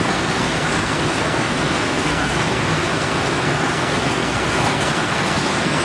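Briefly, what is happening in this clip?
Steady loud factory machinery noise from an automated palletizing line.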